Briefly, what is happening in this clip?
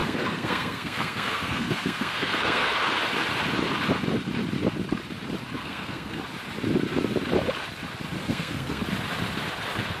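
Wind buffeting the microphone, mixed with the hiss of skis sliding over snow.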